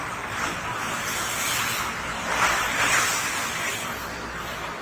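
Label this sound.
ocean waves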